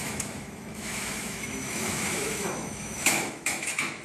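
Factory machinery on a flexible-duct production line, running with a steady din and a faint high whine. Sharp metal knocks come two or three times near the end.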